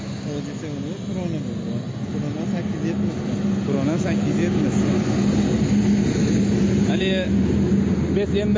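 Heavy dump truck's engine running as it drives past on the road, the steady drone growing louder through the second half. Voices talk in the background.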